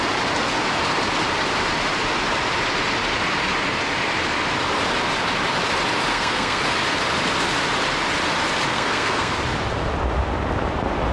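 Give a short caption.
Heavy rain falling in wind, a steady dense hiss.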